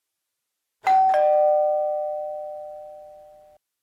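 Two-note ding-dong doorbell chime: a higher note about a second in, then a lower note a moment later. Both ring on, fade slowly and are cut off shortly before the end.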